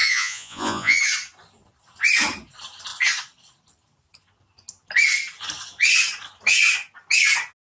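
A baby macaque crying in short, shrill screams, about nine in all: four in the first half, a pause of about a second and a half, then five more in quick succession.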